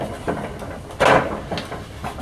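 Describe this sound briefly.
Hard plastic toy steering wheel being pressed onto its plastic steering column: faint handling rustles and small clicks.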